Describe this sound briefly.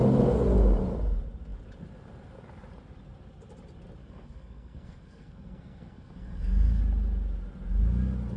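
Toyota Land Cruiser Prado SUV's engine working through deep diagonal ruts off-road.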